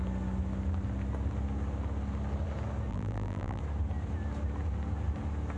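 Vintage Volkswagen bus driving slowly on a dirt road: a steady low engine rumble with a constant drone, mixed with wind on the microphone.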